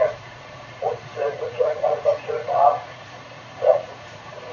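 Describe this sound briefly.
A voice talking over an amateur radio transceiver's speaker, thin-sounding with little bass or treble, in short broken phrases. A steady low hum runs underneath.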